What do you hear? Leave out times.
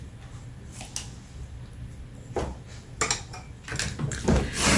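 Creative Memories paper trimmer cutting a sheet of paper: a few faint clicks and taps as the paper is lined up.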